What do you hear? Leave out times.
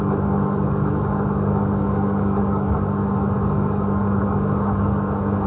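The 250-horsepower BRP Rotax jet engine of a Hewescraft 180 River Runner jet boat running steadily at speed, a loud, even drone, heard from aboard the boat.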